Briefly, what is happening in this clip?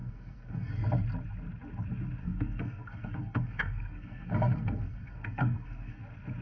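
An OK Dinghy's hull driving through choppy water under sail: steady rushing and slapping of water with sharp splashes of spray, over a deep rumble of wind on the microphone.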